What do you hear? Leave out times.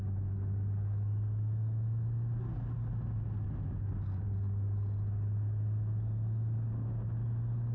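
Turbocharged car engine heard from inside the cabin, a steady drone over road noise while driving.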